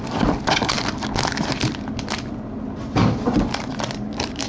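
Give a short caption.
Silver foil wrapper of a trading-card pack crinkling and crackling as it is pulled from its cardboard box and opened by hand.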